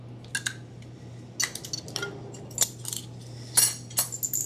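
Glassware clinking: a string of short, sharp clinks and taps, some with a brief high ring, over a low steady hum.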